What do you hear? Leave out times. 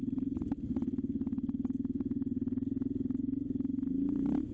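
Off-road trail motorcycle engine running steadily throughout.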